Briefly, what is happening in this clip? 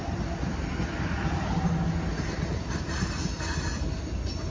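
Loaded coal hopper cars of a freight train rolling past on the rails: a steady rumble of wheels on track.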